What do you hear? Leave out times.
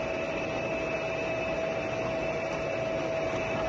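Heavy Giana lathe running with the carriage on power longitudinal feed and the lead screw turning: a steady mechanical hum with a constant whine.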